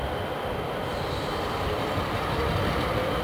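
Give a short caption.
Diesel switcher locomotive running light, its engine and wheels growing louder as it rolls up to and past the camera.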